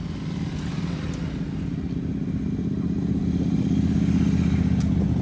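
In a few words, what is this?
motorcycle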